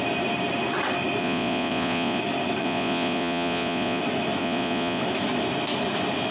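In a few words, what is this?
scissors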